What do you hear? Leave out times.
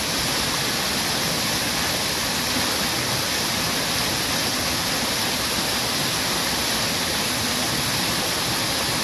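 Fountain jets spraying up and splashing down into a pool, a steady unbroken rush of falling water.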